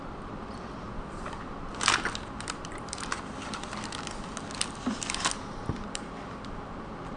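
A person chewing a bite of soft chocolate chip cookie: scattered wet mouth clicks and crackles, busiest from about two to six seconds in.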